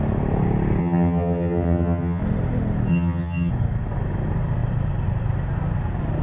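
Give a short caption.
Honda Click scooter engine running on track, with a steady low rumble of wind and road.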